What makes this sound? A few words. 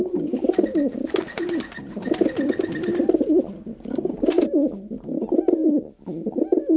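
birds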